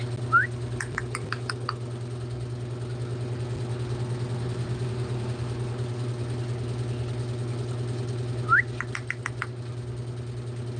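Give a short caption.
A steady low hum.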